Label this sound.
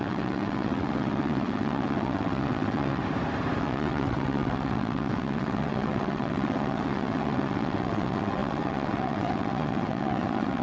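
engine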